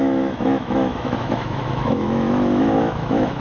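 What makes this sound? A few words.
dirt bike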